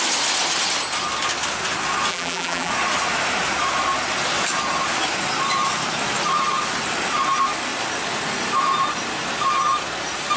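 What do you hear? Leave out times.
Steady noise of heavy road traffic, trucks among it, passing at a railway level crossing.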